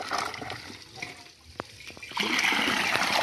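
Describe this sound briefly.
Hands splashing and sloshing chopped vegetable pieces in water in a steel basin, with longer steady spells of water rushing and pouring as a basin is tipped to drain.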